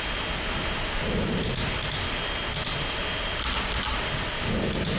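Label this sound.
keyboard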